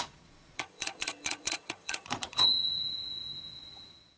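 Manual typewriter typing: a quick run of about a dozen sharp clacks as the typebars strike the paper. About halfway through, the carriage bell dings once and rings out for over a second.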